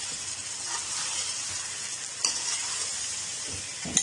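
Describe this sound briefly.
Sliced taro root (arbi) frying in masala and soy sauce in a metal pot: a steady sizzle as a spatula stirs it, with a few sharp clicks of the spatula against the pot.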